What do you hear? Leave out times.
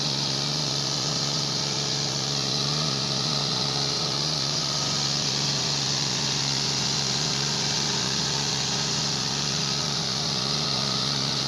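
John Deere 5039D tractor's three-cylinder diesel engine running hard at a steady pitch, pulling under heavy load while its rear tyres churn through loose dirt.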